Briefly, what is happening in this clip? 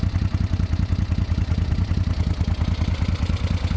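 1971 Moto Guzzi V7 Special's air-cooled transverse V-twin idling steadily.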